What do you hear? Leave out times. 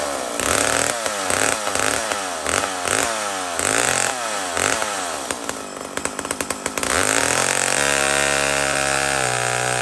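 McCulloch Mac 125 SP two-stroke chainsaw revving up and down again and again as it works in a big log.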